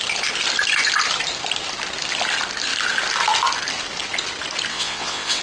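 Water pouring from a glass mason jar into a pot of frozen green beans: a faint, steady trickle with a few small splashes and drips.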